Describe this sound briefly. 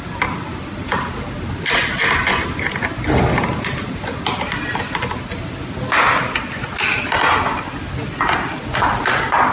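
Hand screwdriver working the small screws of a mortise lock body's metal faceplate, giving scattered irregular metal clicks and ticks.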